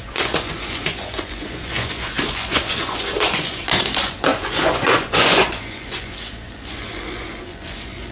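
Thin nitrile disposable gloves being pulled on and stretched over the hands: a run of short rustling, stretching noises, the loudest about five seconds in.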